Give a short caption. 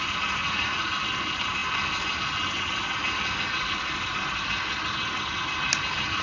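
Vertical slow (masticating) juicer running steadily, its geared motor and auger whirring as they squeeze celery, carrots and apples.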